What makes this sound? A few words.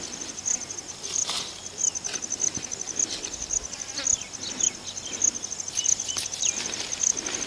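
cricket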